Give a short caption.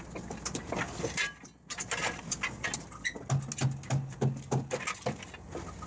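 Scattered metal clinks and knocks of concrete wall formwork being stripped by hand: clips and fittings worked loose and plywood form panels handled.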